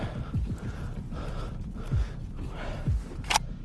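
A mud-caked AKM's action being worked by hand to clear a stuck case, with a sharp metallic clack about three and a half seconds in.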